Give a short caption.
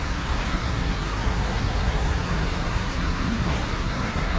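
Steady outdoor background noise, strongest at the low end.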